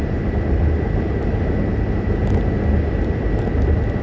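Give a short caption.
Car cabin noise at highway speed: a steady low rumble of tyres and engine, with a faint steady high whine and a few brief sharp clicks.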